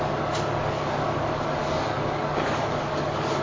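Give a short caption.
Steady low mechanical hum of a fan, with a few brief clicks and knocks of things being handled.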